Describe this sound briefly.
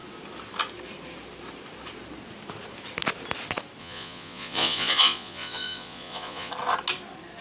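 Scattered clicks and knocks from hands and tools handling the parts of a flatlock sewing machine.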